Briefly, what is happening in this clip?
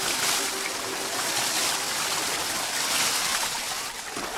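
Water running and splashing down a wet slide as people slide on it: a steady rushing hiss.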